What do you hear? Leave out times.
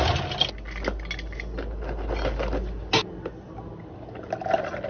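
Iced drinks being made by hand: ice clattering in plastic cups, liquid poured over it, and cups, scoops and jugs knocked and set down on a steel counter, in irregular bursts.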